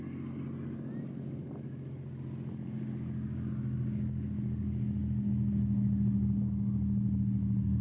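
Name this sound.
ferry engine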